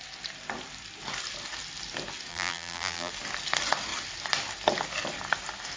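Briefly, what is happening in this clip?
Crushed garlic cloves frying in hot oil in a clay pot while a wooden spoon stirs them against the pot's sides: a low steady sizzle broken by frequent short sharp clicks.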